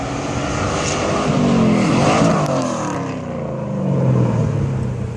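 Honda S2000's swapped-in 5.7-litre LS1 V8 at full throttle on a drag strip, its pitch climbing as the car accelerates. It passes close by about halfway through, the loudest moment, and the pitch drops as it pulls away down the track.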